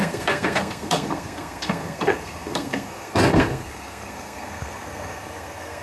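A string of irregular knocks and clicks, the loudest a heavy double knock about three seconds in, then a faint steady hiss.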